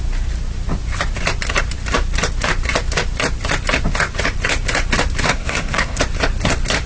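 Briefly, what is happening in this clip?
Tarot deck being shuffled by hand.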